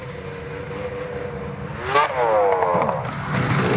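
Snowmobile engines running as sleds come up the trail; about two seconds in, one revs hard, its pitch climbing and then falling off. The engine sound grows louder as a sled draws near.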